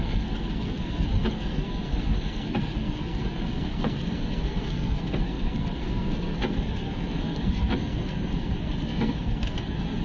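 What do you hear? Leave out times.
Car driving in rain, heard from inside the cabin.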